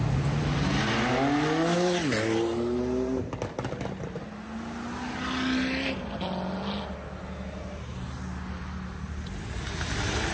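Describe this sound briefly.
A car engine accelerating hard.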